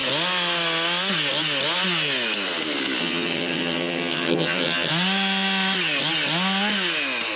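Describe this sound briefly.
Stihl MS 391 two-stroke chainsaw delimbing felled hardwood: the engine revs up to full speed and drops back toward idle again and again as each limb is cut.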